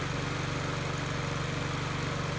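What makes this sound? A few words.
lawn mower engine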